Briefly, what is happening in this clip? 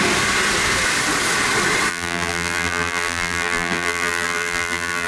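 Steam locomotive standing ready to depart, hissing steam steadily.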